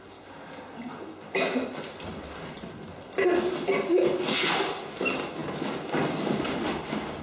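Indistinct voices. A short sudden burst comes about one and a half seconds in, and a longer, louder stretch of mixed voice sounds starts a little past halfway.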